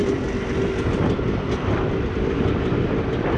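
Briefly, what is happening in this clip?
Dirt bike engine running steadily under throttle.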